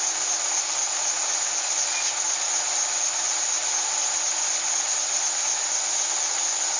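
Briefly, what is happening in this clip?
Sawmill band saw running steadily and cutting lengthwise through a coconut palm log on its carriage: a loud, unbroken machine noise with a steady high whine.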